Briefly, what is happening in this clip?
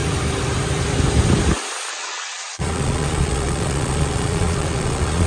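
Ford Ranger 4.0 V6 idling steadily with its new serpentine belt and idler pulley turning, with no squeal from the belt drive.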